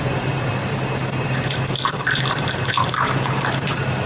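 Water dripping and splashing in small drops from a wooden ladle, mostly in the second half, over a steady low hum.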